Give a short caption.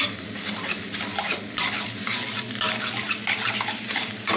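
Eggs frying in hot oil in a metal wok, sizzling steadily, while a metal spatula scrapes and taps against the pan as it breaks up and scrambles them.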